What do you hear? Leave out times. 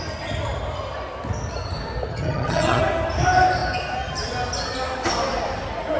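Basketball bouncing on a hardwood gym floor during play.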